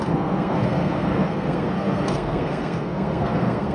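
Steady low rumbling noise of storm wind, with a few faint ticks.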